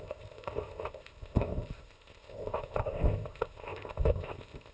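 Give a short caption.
Underwater ambience picked up through a camera's waterproof housing as a spearfisher swims.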